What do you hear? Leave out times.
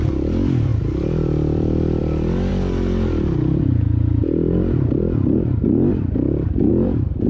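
Yamaha dirt bike engine revving up and down under load while picking its way over rocks.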